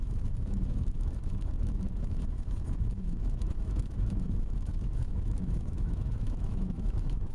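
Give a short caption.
Steady low rumble of a car's engine and tyres, heard from inside the cabin while driving, with faint voices talking now and then underneath.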